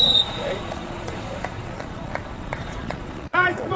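Referee's whistle blowing a steady high tone that stops about half a second in. Faint outdoor ambience follows. Near the end the sound drops out for an instant, and voices start shouting.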